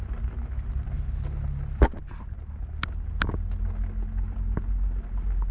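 Steady low rumble of a car idling, heard from inside the cabin, with a handful of sharp taps scattered through, the loudest a little under two seconds in. A windshield wiper sweeps across wet glass near the end.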